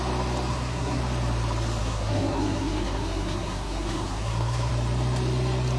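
JCB backhoe loader's diesel engine running steadily, then speeding up and growing louder about two-thirds of the way through as the front bucket shoves a fallen tree.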